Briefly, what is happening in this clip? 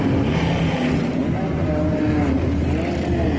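Vintage race car engines at racing speed, their pitch gliding up and down as the cars pass.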